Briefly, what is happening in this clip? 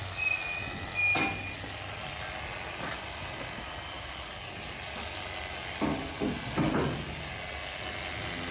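Corded electric livestock clippers running steadily as they shave a cow's hair short at the brand site, with a few short knocks.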